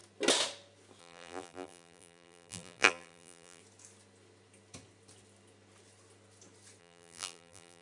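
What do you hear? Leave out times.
Pieces of raw beef, smoked turkey and tripe being put by hand into a large aluminium cooking pot. Scattered knocks and clatters of meat and bowls against the pot.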